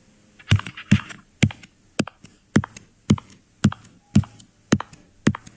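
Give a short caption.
Foley footsteps played back from a home recording.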